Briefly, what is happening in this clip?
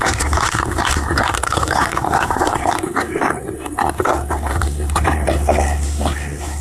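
A Welsh corgi chewing a spiky rubber ball held in its mouth.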